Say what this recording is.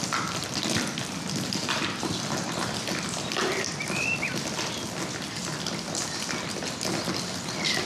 Soundscapes > Urban
INDUSTRIAL WATER DROP kengwai cct
Ambient recording from an abandoned plant in the Charleroi region (25/5/25). Recorded by two Earsight standard Immersive Soundscapes microphones and a Sound Devices Mixpre6
drop, ambient, wind, factory, abandoned, soundscape, water, field-recording